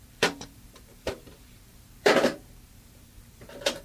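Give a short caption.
Metal hand tools (screwdrivers, a wrench, pliers) being set down one by one on a hard floor: scattered clinks and knocks.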